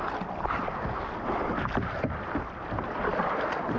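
Wind buffeting the microphone over water sloshing and splashing around a kayak in the surf, with irregular small splashes and knocks throughout.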